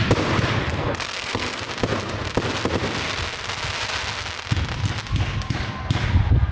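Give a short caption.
Professional fireworks display: a dense, continuous crackle and pop of bursting shells and cakes.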